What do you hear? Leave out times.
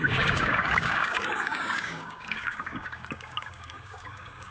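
Scuba diver breathing through a regulator underwater.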